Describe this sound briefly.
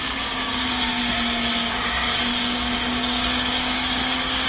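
Racing car engine heard from an onboard camera in an open cockpit, running hard with a slowly rising note.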